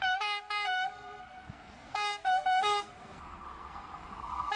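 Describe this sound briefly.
Locomotive-hauled passenger trains running past, with a loud rumble and wheel noise.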